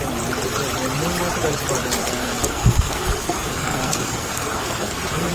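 Shallow creek flowing and trickling over pebbles and rocks, with faint voices underneath and a brief low bump about two and a half seconds in.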